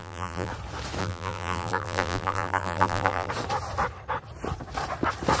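Quick, rhythmic panting breaths close to the microphone, with tall grass swishing underfoot.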